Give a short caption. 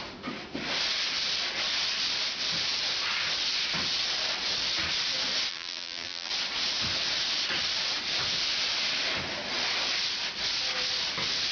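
Plaster ceiling being hand-sanded with a sponge sander: continuous rasping strokes.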